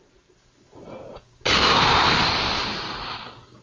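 A person's short breath in, then a long, heavy sigh blown out close into the microphone. The sigh starts suddenly and loud and fades away over about two seconds.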